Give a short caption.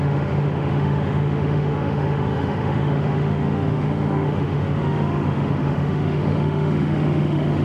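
International Harvester 915 combine's 345 cubic-inch International V8 running steadily as the combine drives along, with a steady deep engine hum.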